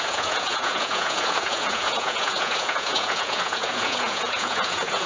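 A large seated audience applauding, a dense, steady clapping.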